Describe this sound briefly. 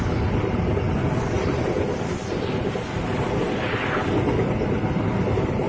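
Indonesian express passenger train's coaches rushing past close by: a loud, steady rumble and rattle of steel wheels on the rails.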